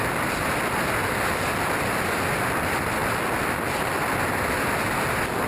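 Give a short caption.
Steady, loud rush of wind over the onboard camera of a low-flying radio-controlled airplane, mixed with the plane's motor and propeller running.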